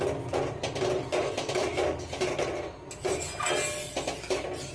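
Metal spatula scraping and clinking against a steel pan, stirring milk and grated coconut in quick repeated strokes.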